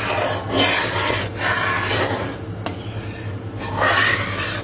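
Perforated steel spatula scraping around the bottom and sides of a steel kadhai while stirring thickening milk, in a few long scraping strokes.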